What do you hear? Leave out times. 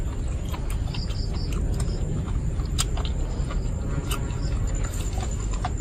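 A man eating roast chicken with his hands: chewing, with scattered sharp clicks and smacks, over a steady low rumble.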